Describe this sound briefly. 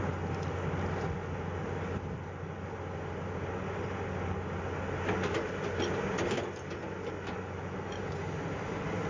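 Komatsu hydraulic excavator's diesel engine running steadily as it digs a ditch, its level rising and falling as the arm and bucket work, with a few knocks along the way.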